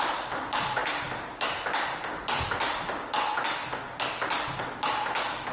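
Table tennis rally: a celluloid ball struck back and forth by rackets, one of them a TIBHAR Jorgic blade, and bouncing on the table. The clicks come at a steady pace of about two to three a second, each with a short ring in the hall.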